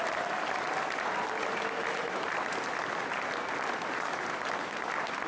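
A large audience clapping, a dense steady applause that carries on without a break.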